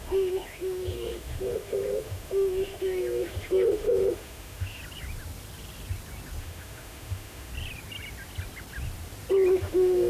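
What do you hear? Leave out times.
Birdsong.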